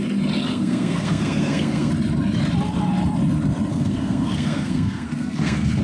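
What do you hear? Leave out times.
Heavy diesel coach and bus engines running hard on a racing track: a loud, low, steady rumble.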